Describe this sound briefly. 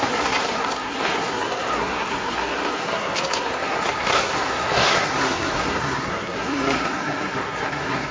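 MTZ-80 tractor's four-cylinder diesel running under way, with steady mechanical rattling.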